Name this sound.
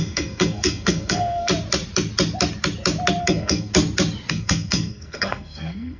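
gearbox parts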